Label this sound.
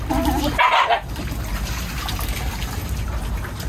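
dog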